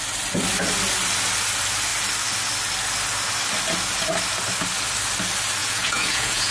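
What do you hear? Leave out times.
Garlic, and later genjer leaves, sizzling in hot oil in a frying pan while a spatula stirs, with scattered knocks and scrapes of the spatula against the pan.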